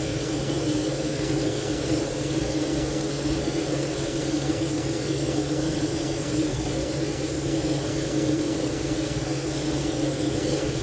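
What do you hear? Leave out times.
A steady, unchanging machine hum: a low drone under a stronger mid-pitched hum.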